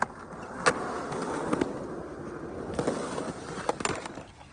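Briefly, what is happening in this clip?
Skateboard wheels rolling over a concrete skatepark, rising and falling as the board carves. Many sharp clacks of the board popping and landing cut through the rolling.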